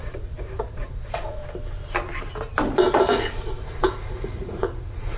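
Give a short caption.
Needle-nose pliers clinking and scraping against the C8 Corvette's transmission canister filter and its metal housing as the filter is gripped and worked loose. Small scattered metallic clicks and rattles.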